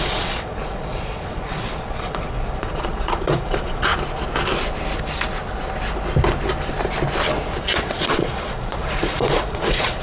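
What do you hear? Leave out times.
Cardboard box and paper liner of a castella sponge cake handled and peeled open by hand: scattered paper rustles, crinkles and light clicks, with a few sharper taps.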